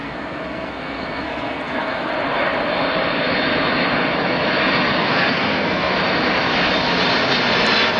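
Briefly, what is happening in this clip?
Four-engine widebody jet airliners on final approach passing low overhead.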